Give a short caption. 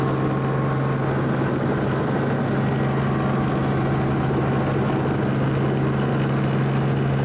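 Robinson R44 helicopter's six-cylinder piston engine and rotors running steadily, heard from inside the cabin as a loud, constant low hum with steady overtones, through the descent and touchdown on grass.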